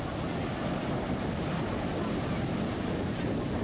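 Sea surf washing on a beach, a steady rush of noise, with wind buffeting the microphone.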